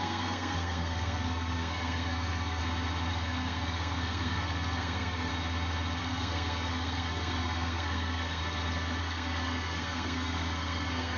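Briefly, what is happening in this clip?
Ganesh CNC lathe running a part cycle.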